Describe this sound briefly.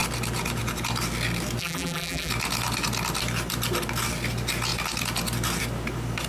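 Pressed eyeshadow being scraped out of its compact pan with a small tool.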